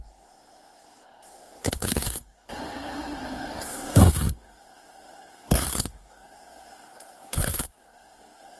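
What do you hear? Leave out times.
MIG welder laying short stitch welds along a crack in a thin transmission oil pan.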